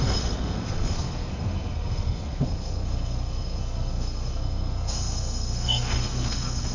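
Bus engine and road noise heard from inside the passenger cabin: a steady low rumble with scattered rattles and clicks, and a brief high squeak near the end.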